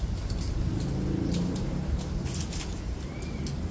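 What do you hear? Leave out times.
Steady low rumble with scattered faint clicks and light metallic jingles.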